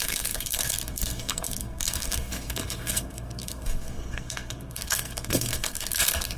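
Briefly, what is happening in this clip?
Foil trading-card pack wrapper crinkling and tearing as it is opened by hand, in an uneven run of crackles.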